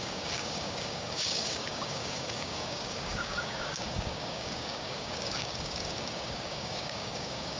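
Steady outdoor hiss of wind and rippling water at a lake's edge, broken by a short rustle about a second in and a few sharp clicks, about 3.5 s in and again near the end, from a fishing rod and spinning reel being handled.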